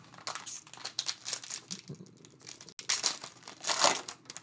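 Foil wrappers of Topps Chrome Update jumbo card packs crinkling and tearing as they are opened by hand, in irregular crackles, sharpest right at the start and busiest about three seconds in.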